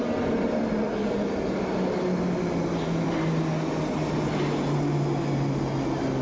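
London Underground Bakerloo line train (1972 Stock) pulling into the platform, with a loud steady rumble of wheels on rail. A low motor whine falls in pitch as the train slows to a stop.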